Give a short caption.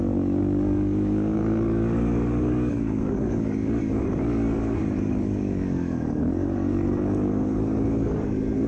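Off-road vehicle engine running without a break, its pitch rising and falling again and again as the throttle is opened and eased off.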